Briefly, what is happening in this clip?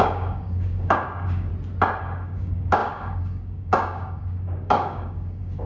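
A hard leather-ball core is bounced repeatedly off the face of a popular willow cricket bat.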